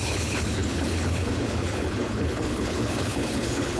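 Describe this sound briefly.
Double-stack intermodal container train's well cars rolling past: a steady, loud rumble of steel wheels on rail, with short high-pitched wheel squeals breaking through a few times.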